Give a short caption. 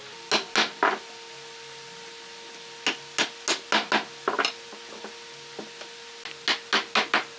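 Wooden mallet knocking glued tenons home into mortises in a pine frame: sharp wooden knocks in quick bursts of about three to ten blows, with short pauses between bursts.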